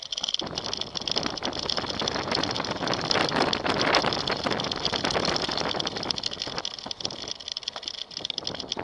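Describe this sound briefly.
Mountain bike ridden over rough dirt trail, heard from an on-board camera: scattered clicks and rattles of the bike over the bumps.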